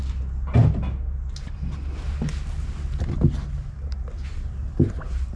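A few dull knocks, the loudest about half a second in and another near the end, over a low steady hum: handling noise as shoes are picked up and moved.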